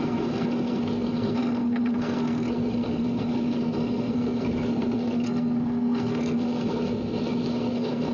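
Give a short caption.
Electric drill running at a steady, even pitch while drilling out a seized screw in an antique revolver's frame.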